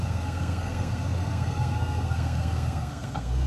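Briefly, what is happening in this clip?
Caterpillar D6R XL bulldozer's diesel engine running under load as the dozer works the earth.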